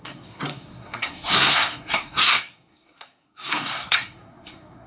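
Recoil starter of a Honda GX35 four-stroke brush cutter being pulled, the rope rasping out in several short, loud strokes, with the engine not catching.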